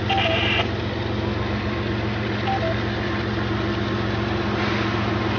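Diesel locomotive engine running with a steady low drone as a freight train approaches.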